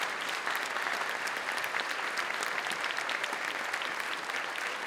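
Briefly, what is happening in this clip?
An audience applauding: a steady, dense clapping of many hands in a large room.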